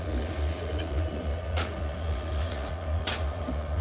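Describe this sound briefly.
A few light, irregularly spaced metallic clicks from an Agni motor's parts and a small hand tool being handled during reassembly, over a low steady hum.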